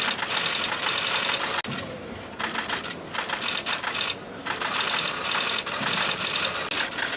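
A dense, rapid patter of many small clicks, going on steadily throughout.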